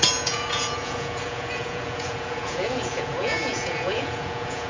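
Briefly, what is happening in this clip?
Kitchen knife slicing an onion on a wooden cutting board: a handful of irregular sharp knocks of the blade against the board.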